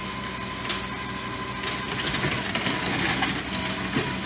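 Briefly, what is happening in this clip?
Rollback tow truck's engine running steadily.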